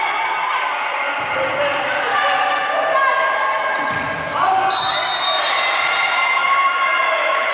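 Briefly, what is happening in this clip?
Volleyball rally in an echoing sports hall: many voices calling and shouting over one another, with a couple of dull thuds of the ball being struck.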